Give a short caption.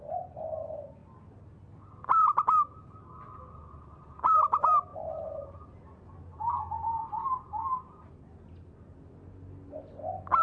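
Zebra dove (perkutut) cooing.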